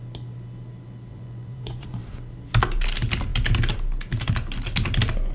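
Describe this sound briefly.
Typing on a computer keyboard.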